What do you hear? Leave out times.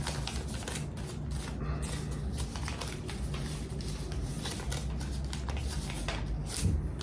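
A sheet of paper being folded and creased by hand into an origami crane: soft irregular rustles and crinkles with the odd sharper crease click.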